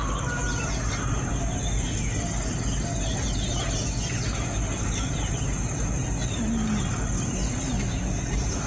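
Steady high-pitched drone of insects, with scattered bird chirps and call notes over it and a low steady rumble underneath.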